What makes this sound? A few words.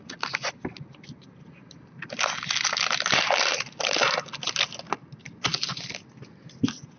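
card pack wrapper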